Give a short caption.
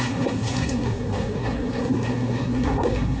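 Tap water running steadily into the sink and an aluminium pan.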